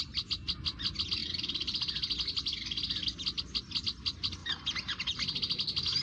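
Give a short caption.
Bird-lure recording played through a speaker: a dense, unbroken chatter of quick high chirps from many small birds, dominated by olive-backed sunbird calls.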